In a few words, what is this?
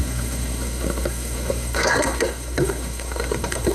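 C-clamp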